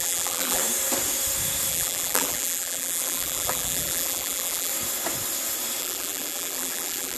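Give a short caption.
iRobot Roomba robot vacuum running, a steady whirring hum with a hiss from its motor and brushes.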